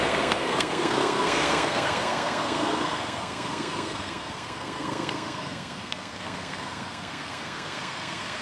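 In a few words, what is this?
ambient noise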